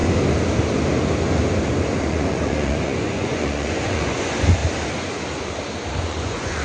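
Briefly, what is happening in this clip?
Small surf breaking and washing up a sandy beach, a steady rush that slowly swells and eases, with wind buffeting the microphone and a few brief low thumps.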